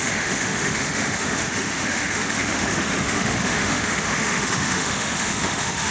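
A boat's inboard engine running steadily, heard up close from above its open engine bay.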